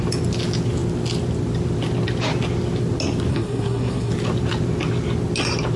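Close-miked chewing of a lettuce-wrapped bite of boiled pork belly, soft and wet, with a few short crisp crunches and clicks.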